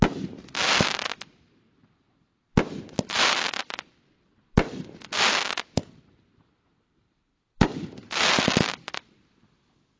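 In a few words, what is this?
firework cake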